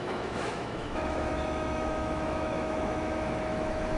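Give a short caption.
Factory-floor machinery on an axle assembly line.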